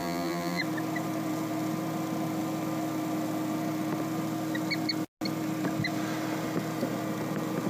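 Newly hatched goslings giving a few short, high, soft peeps, scattered and mostly just past halfway, over a steady low hum.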